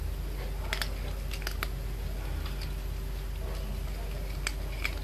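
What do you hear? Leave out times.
Cats crunching dry food: a string of short, sharp crunches at uneven intervals, sometimes two or three close together, over a steady low hum.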